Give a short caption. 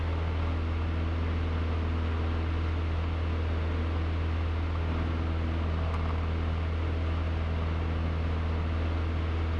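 Cessna 152's four-cylinder Lycoming piston engine and propeller droning steadily, heard from inside the small cabin.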